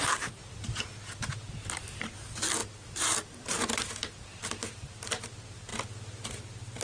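Fingers rubbing and scraping the corrugated cardboard surface of a round cat scratcher bowl to work loose shed cat hair: a run of short, irregular scratchy strokes.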